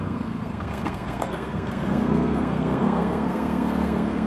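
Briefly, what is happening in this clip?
Honda Beat 110 FI scooter's small single-cylinder engine running at low speed, its hum swelling and easing with the throttle, over road and wind noise. A few short, sharp sounds cut through.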